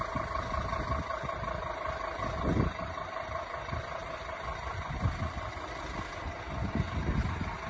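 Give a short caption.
Wind buffeting the microphone in irregular gusts, over a steady background hum with a few held whining tones.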